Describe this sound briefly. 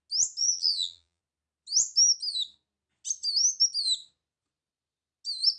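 Male brown-throated sunbird (kolibri muncang) calling.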